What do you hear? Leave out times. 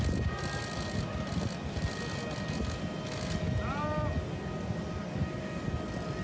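Jet aircraft running on the ground: a steady high whine over a low rumble.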